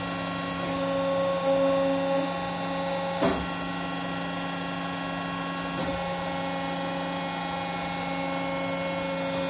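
Steady machine hum of a rope pull-test rig running as it takes up tension on a rope wrapped around a gold tail rope brake. A few sharp clicks come through, the loudest near the end, while the load builds.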